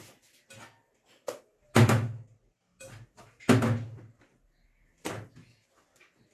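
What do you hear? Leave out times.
A spatula scraping and knocking cream into a stainless steel bowl.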